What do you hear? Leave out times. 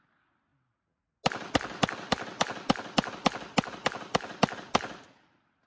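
Masterpiece Arms MPA30T 9mm semi-automatic pistol firing.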